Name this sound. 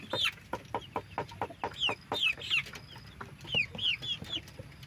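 knife chopping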